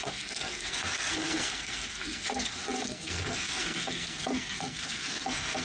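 Polythene strip crinkling and rustling as it is wrapped tightly around a fresh mango graft, with small crackles now and then.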